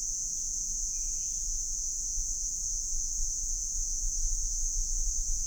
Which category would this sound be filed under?
Soundscapes > Nature